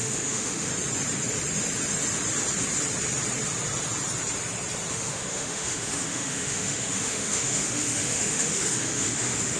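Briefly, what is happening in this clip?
A long freight train of open coal wagons rolling past: a steady rumble of steel wheels on the rails, with a high hiss running through it.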